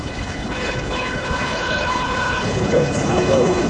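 A vehicle horn sounds one steady held note for about two seconds over a steady outdoor background, then stops abruptly; brief voices follow.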